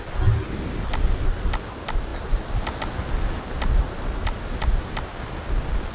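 Computer mouse buttons clicking about nine times at an irregular pace, including one quick double-click, over a low desk rumble.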